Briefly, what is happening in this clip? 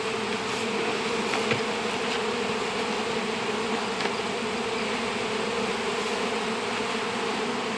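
Honey bees buzzing around opened hives: a steady, continuous hum of many bees in flight. There are a couple of faint clicks early on.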